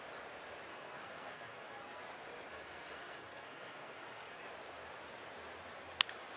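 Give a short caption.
Steady murmur of a baseball stadium crowd.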